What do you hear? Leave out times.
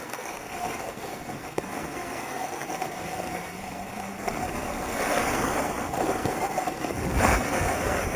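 Riding down a groomed snow run: edges scraping and sliding on packed snow, with wind rushing over the microphone.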